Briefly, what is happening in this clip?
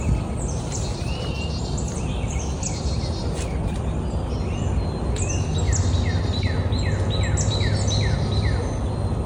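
Wetland ambience: birds chirping in quick repeated series of short falling notes over a steady low rumble.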